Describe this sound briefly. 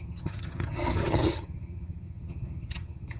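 Close-up eating sounds of a man eating goat trotters in sinigang by hand: chewing and lip smacks with scattered sharp mouth clicks, over a steady low hum.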